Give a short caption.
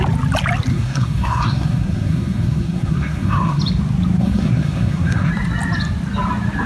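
Water splashing and dripping as a basket lift-net on a bamboo pole is worked in shallow floodwater.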